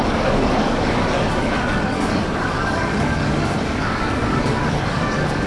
Osaka, Nipponbashi district - watch vendor
a guy selling watches of a table on the street singing his sales pitch. unfortunately for the recording he caught the attention of a customer.
泉北郡 (Senboku District), 近畿 (Kinki Region), 日本 (Japan), 31 March 2013, 12:54